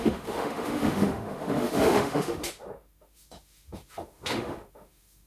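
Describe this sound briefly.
Latex balloons rubbing and bumping together as a balloon cluster is worked into a garland by hand.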